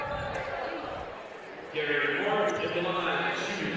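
A basketball bouncing a few times on a hardwood gym floor in the first second. From about two seconds in, a person's voice calls out in a long, held tone in the echoing gym.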